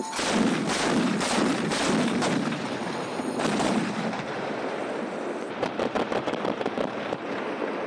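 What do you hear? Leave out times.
Towed anti-aircraft guns firing in rapid volleys.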